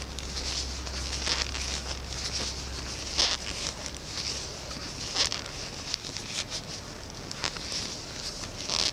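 Knitting needles and wool yarn working stitches: soft rustling and scratching, with a few brief louder scrapes spread through.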